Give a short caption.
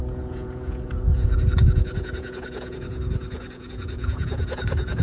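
Knife scraping scales off a whole fish in two spells of quick, repeated strokes.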